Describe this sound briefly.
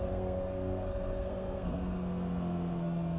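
Honda CB650R's inline-four engine under way.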